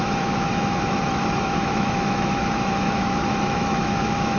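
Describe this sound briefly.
Small electric motor of a homemade miniature borewell drilling rig, switched on and running steadily as it turns the drill rod into the soil, with a steady whine.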